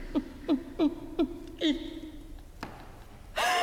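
A soprano's voice makes short, soft, falling gasps of laughter, about three a second, dying away. After a pause a loud burst of laugh-like vocalizing breaks out near the end.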